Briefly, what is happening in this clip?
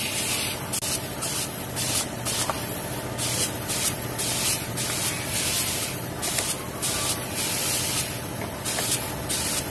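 Compressed-air gravity-feed spray gun hissing as it sprays automotive paint onto a car's bumper panel. The trigger is pulled and released in many short passes.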